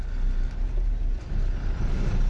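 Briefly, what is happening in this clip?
Truck's diesel engine running steadily, heard from inside the cab as the truck crawls over a rough, rocky road. Scattered cab rattles and knocks.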